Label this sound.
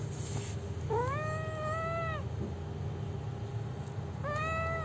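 kitten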